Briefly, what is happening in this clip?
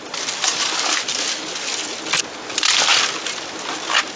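Dry shrub branches being cut and broken off.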